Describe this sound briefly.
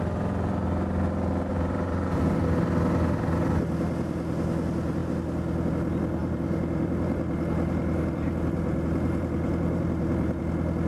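Heavy diesel engines of a road paver and tipper truck running steadily at low revs.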